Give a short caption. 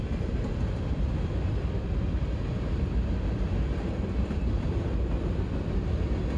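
Freight locomotive horn sounding three blasts.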